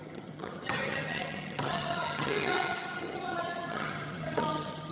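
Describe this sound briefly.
Basketballs bouncing on a hardwood gym floor.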